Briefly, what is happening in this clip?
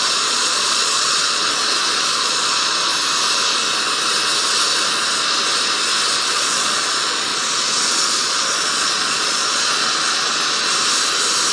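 An oxy-fuel torch with a rosebud heating tip hissing steadily, its open flame playing on a cast-iron casting while brazing rod is melted in to build up a braze repair.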